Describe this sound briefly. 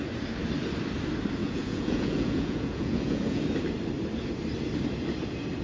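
Intermodal freight cars carrying highway trailers rolling past at speed: the steady noise of steel wheels running on the rails.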